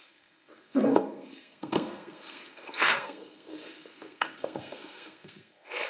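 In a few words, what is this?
hand woodworking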